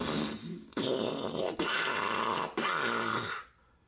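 A man putting on a low, garbled, unintelligible voice in an impression of a big wrestler's way of talking: four rough phrases with short breaks between them.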